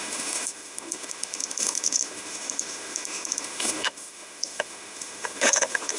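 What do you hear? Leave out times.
Small screwdriver clicking and scraping on the screws of a Ku-band LNB's metal housing as they are backed out.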